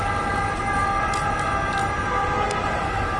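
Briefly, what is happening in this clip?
Trenitalia Frecciarossa 1000 (ETR 400) high-speed train rolling slowly past, giving a steady high whine of several stacked tones over a low rumble, with a few faint clicks.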